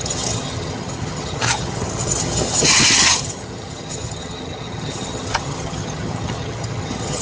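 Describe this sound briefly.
A leopard tussling with a porcupine.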